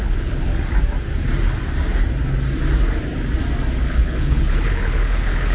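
Steady low rumble of street traffic, with a city bus's engine running at the kerb close by.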